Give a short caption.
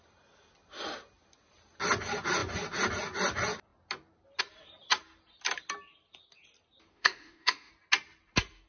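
Handsaw cutting kerfs across a wooden board in two spells of rapid strokes.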